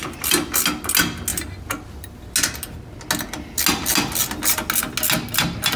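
Hand tools working bolts on the metal frame of an INNOVA longarm quilting machine's carriage: a wrench and an Allen key clicking and tapping against the bolts and frame as the bolts are tightened back up. The clicks come irregularly, several a second, in small clusters.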